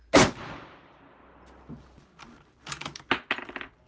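A single rifle shot from a Franchi Horizon Varmint bolt-action rifle in .308 Win: a sharp crack with a long echoing tail. About two and a half seconds later comes a quick run of metallic clicks as the bolt is worked.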